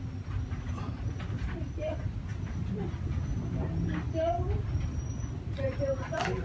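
Steady low rumble with faint, scattered voices over it, and a few sharp handling clicks near the end.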